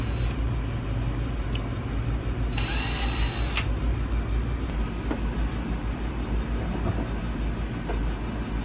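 Steady low hum throughout. A cordless drill spins briefly at the very start and again for about a second near the middle, a high whine that ends in a click.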